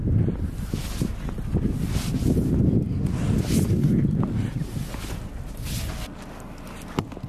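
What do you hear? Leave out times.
Snow crunching and being brushed off a car, with footsteps in snow.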